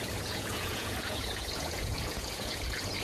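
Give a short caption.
Water trickling steadily.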